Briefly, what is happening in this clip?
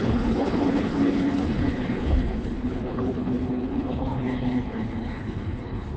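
Steady low road and engine rumble inside a Mercedes-Benz car's cabin as it drives slowly along a city street.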